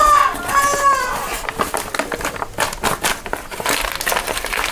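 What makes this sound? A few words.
rooster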